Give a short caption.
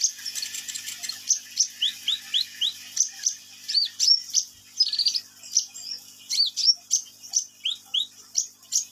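Crimson sunbird (kolibri ninja) singing busily.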